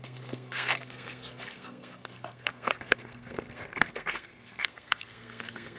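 Nissan 350Z's 3.5-litre V6 idling steadily through a free-flowing 2.5-inch Buddy Club exhaust, a low even hum. Over it come a run of sharp clicks and taps, the loudest sounds, from footsteps and camera handling close to the microphone.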